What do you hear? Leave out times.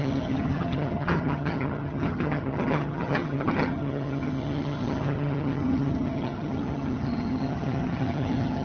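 KATO tracked excavator's diesel engine running steadily under hydraulic load, heard from the cab, its pitch sagging and recovering a little as the arm works. Repeated knocks and clanks come through as the bucket pats and scrapes the wet mud of the pond bank.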